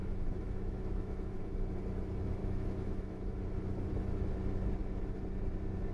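Bass boat's outboard motor running steadily at cruising speed, with the boat up on plane and the motor trimmed up slightly.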